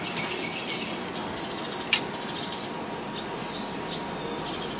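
Steady background ambience at a meal table, with bouts of quick high ticking or chirping and one sharp clink about two seconds in.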